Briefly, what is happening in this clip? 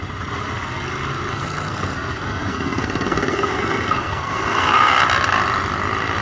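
Motorcycle running on the road, heard from on board, with steady engine and road noise.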